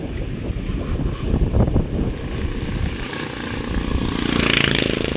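Wind rumbling on the microphone over a small engine running, heard from a moving motorcycle, with a brief louder rush about four and a half seconds in.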